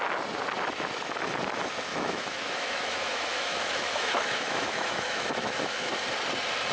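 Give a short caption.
BMW F800GS adventure motorcycle riding a gravel road: the parallel-twin engine running steadily, mixed with wind and the crackle of tyres on loose stones.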